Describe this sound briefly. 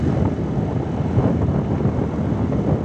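Vehicle engine running steadily on the move.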